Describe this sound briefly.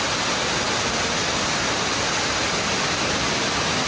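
Steady, even rush of Tirathgarh Falls, a large waterfall pouring down tiers of stepped rock.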